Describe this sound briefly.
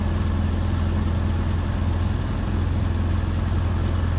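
Light aircraft's piston engine and propeller running steadily with an even drone, heard from inside the cockpit.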